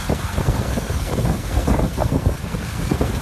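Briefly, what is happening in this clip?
Water splashing as small fish thrash in a hauled-in net and a long-handled dip net is plunged in and lifted out full of fish, in short irregular splashes. Wind buffets the microphone throughout.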